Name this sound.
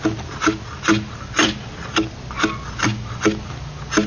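bark scraping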